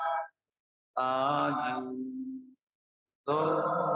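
A man's voice chanting Buddhist devotional phrases in long, held tones, three phrases with abrupt silences between them, the sound clipped on and off by the video call's audio.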